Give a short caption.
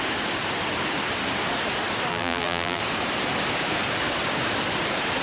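Shiraito Falls: many thin streams of water spilling down a rock face into a pool, making a steady rush of falling water.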